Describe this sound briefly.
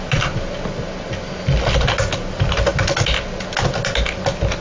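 Typing on a computer keyboard: irregular runs of quick keystrokes, broken by short pauses.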